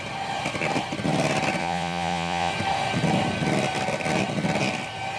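Small electric motor, an electric hand mixer, running with a steady whine, with scattered clatter and murmur from the surroundings.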